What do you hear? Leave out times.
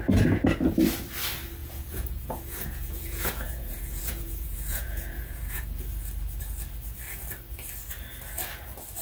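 Grooming comb and slicker brush drawn through a dog's long ear fur: soft, repeated scratchy brushing strokes.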